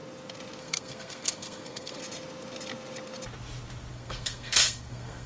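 Sparse small clicks and taps from a tiny screw and the clear plastic case part being handled while a small LED board is fitted, with a louder tap near the end. A faint steady tone runs under the first few seconds.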